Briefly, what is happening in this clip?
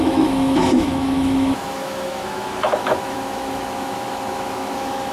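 A steady machine hum with a run of clanks and clicks as a tool is handled at a CNC machining centre's spindle.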